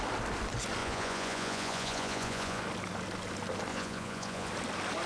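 Shoreline ambience: wind on the microphone and small waves at the water's edge, over a steady low hum from a boat's engine.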